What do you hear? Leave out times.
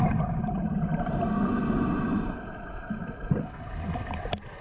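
Scuba diver breathing through a regulator underwater.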